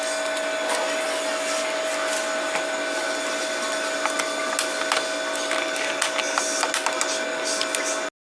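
Steady machine hum with a few sharp clicks near the end; it cuts off abruptly shortly before the end, leaving silence.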